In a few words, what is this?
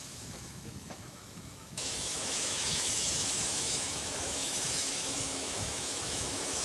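steam locomotive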